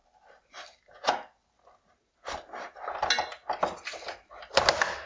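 Flathead screwdriver prying and scraping at the plastic upper projector mounting bracket inside an LED headlight housing. A few scattered clicks at first, then from about halfway a dense run of scrapes, clicks and plastic clatter.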